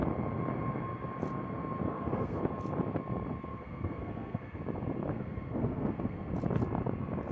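Boeing B-52 Stratofortress's eight jet engines heard from a distance as the bomber comes in low over the runway to land: a steady rumble with a thin whine on top.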